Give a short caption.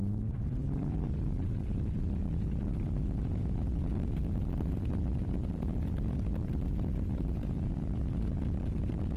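Heavy wind buffeting on an outside-mounted camera microphone on a Nissan Skyline GT-R R33 at speed: a loud, steady low rumble that covers the engine.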